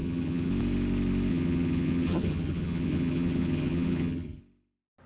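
Motorcycle engine running steadily, with a brief blip of the throttle about two and a half seconds in, then fading out about four and a half seconds in.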